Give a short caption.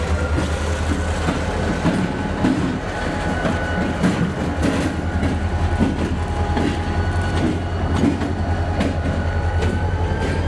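EMD diesel road-switcher locomotive approaching and passing close by, its engine growing louder as it nears.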